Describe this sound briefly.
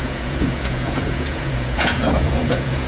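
Handling noises as fibrous padding is pushed into a car body cavity by hand: a few small clicks.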